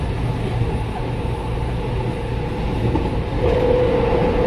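Electric commuter train running, heard from inside the carriage: a steady rumble with a held tone that gets louder about three and a half seconds in.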